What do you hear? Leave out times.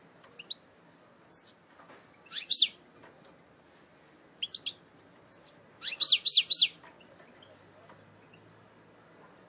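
Caged European goldfinch of the eastern Algerian strain singing in short phrases.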